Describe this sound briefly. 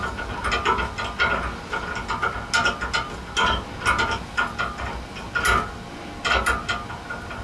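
Light, irregular clicks and ticks of small screws and spacers being handled and threaded by hand onto a CPU mounting plate.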